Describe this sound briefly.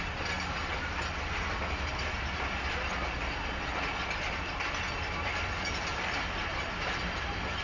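Passenger train pulling into a station, heard from an open coach door: wheels clacking over rail joints and points above a steady rolling rumble.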